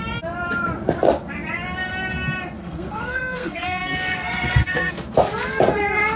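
Several house cats meowing over and over, their calls overlapping and rising and falling in pitch as they beg for food. A few sharp knocks come as food bowls are set down on the wooden floor.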